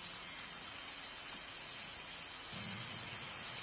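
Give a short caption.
Steady high-pitched chorus of insects.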